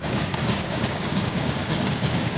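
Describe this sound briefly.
Tank cars of a long freight train rolling past.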